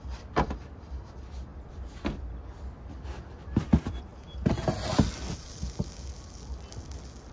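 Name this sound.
handling noise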